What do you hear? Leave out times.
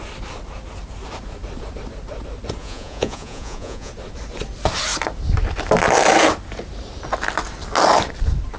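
Padded fabric wing bags being handled on a cutting mat: rubbing and rustling of fabric.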